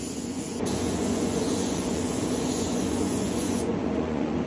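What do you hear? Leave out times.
Air-fed paint spray gun hissing steadily as it sprays primer onto a car body shell, over the steady hum of a spray booth's air system.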